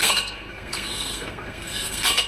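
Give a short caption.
Borewell drilling rig at work.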